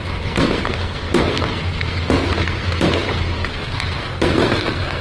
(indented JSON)
{
  "title": "Sanmin Rd., Baozhong Township - Matsu Pilgrimage Procession",
  "date": "2017-03-01 15:47:00",
  "description": "Firecrackers and fireworks, Many people gathered at the intersection, Matsu Pilgrimage Procession",
  "latitude": "23.70",
  "longitude": "120.31",
  "altitude": "12",
  "timezone": "Asia/Taipei"
}